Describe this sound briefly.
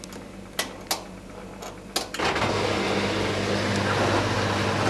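Bauknecht-built Arçelik 5900E front-loading washing machine starting its programme: a few sharp clicks.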